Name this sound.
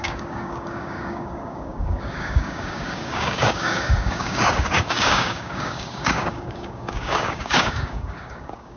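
footsteps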